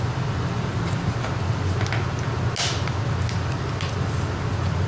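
Scattered light clicks and taps from a smartphone's mid-frame being handled and pressed onto the phone, with one sharper click a little past halfway, over a steady low hum.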